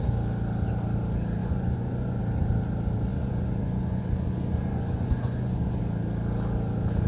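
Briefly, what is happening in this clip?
An engine runs at a steady speed with an even low hum.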